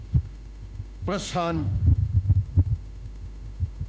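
Irregular low thumps and rumble on a handheld microphone, around one short spoken word from a man, loudest just after the word.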